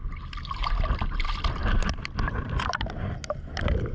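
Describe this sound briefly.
Water sloshing and gurgling around a small boat, with irregular splashes and knocks.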